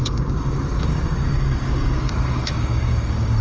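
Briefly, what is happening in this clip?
Steady low rumble of road traffic, with a few sharp clicks scattered through.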